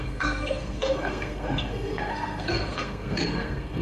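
Metal spoons clinking and scraping against ceramic plates and bowls while eating, several sharp clinks spread over a few seconds.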